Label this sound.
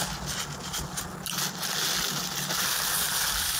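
sandwich wrapper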